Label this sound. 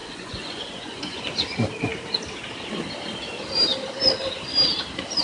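bird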